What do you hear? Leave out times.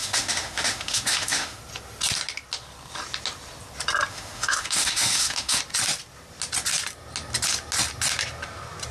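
A knife scraping and shaving dry wood into kindling, with many short sharp scrapes and clicks of wood being handled.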